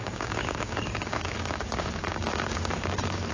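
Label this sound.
rain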